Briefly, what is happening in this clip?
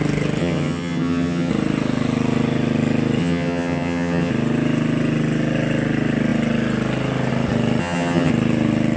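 Walk-behind petrol rotary lawn mower running while cutting grass, its engine note wavering slightly up and down as the load on the blade changes.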